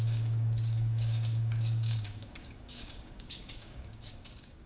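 Hand vegetable peeler scraping the skin off a sweet potato in short repeated strokes, about two or three a second. Underneath, a low steady hum stops about two seconds in.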